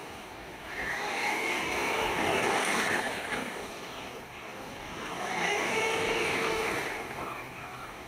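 Brushless 4350kv electric motor and drivetrain of an FTX Carnage 2.0 RC truck whining as it speeds past twice, the pitch rising as it comes near and falling as it moves away. A sharp tick comes near the middle of the first pass.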